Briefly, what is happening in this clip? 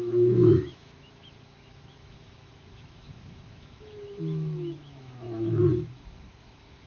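Male lion (white lion) giving territorial roars toward rival males.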